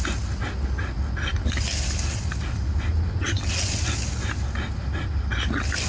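Pit bull panting in quick, short breaths over a steady low hum.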